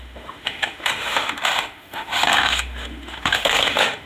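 Small hard toy pieces clicking and clattering against a cardboard box as it is handled, in a quick string of sharp clicks and short rattling bursts, loudest about two and a half seconds in and again near the end.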